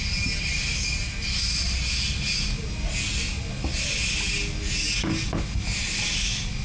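Handling noise: hands rubbing and sliding two smartphones against each other and over a hard surface, soft scraping swells with two light knocks a little after five seconds in.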